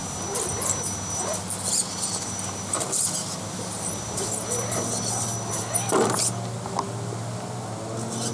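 Electric RC rock crawler creeping over rocks: a thin high motor whine that comes and goes with the throttle over a low steady hum, and tyres scrabbling and clicking on the stones. A sharp knock about five and a half seconds in and a smaller one about a second later.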